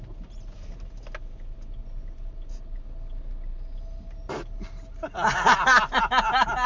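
Steady low road and engine rumble inside a moving car's cabin. About five seconds in, a voice speaks loudly over it.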